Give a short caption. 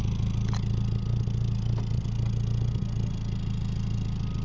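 Renault Clio RS1's four-cylinder engine through a de-catted Group N exhaust.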